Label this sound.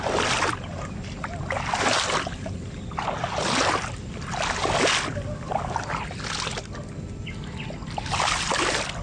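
footsteps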